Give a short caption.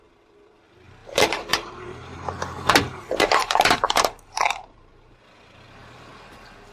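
Car tyre rolling over and crushing small plastic and wire objects on asphalt: bursts of sharp cracks, crunches and pops, about six clusters with short silences between them, over a faint steady hum.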